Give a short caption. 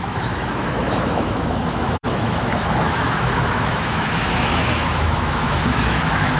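Insects buzzing steadily at one high pitch over a low background rumble, broken by three brief dropouts.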